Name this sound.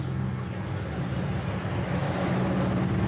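rumble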